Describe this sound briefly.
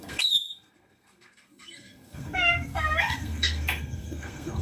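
Indian ringneck parakeet calling.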